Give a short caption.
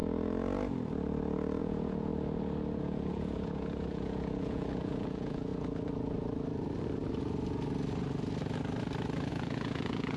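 Off-road vehicle's engine running steadily while under way on a rocky dirt trail, heard up close from the machine itself.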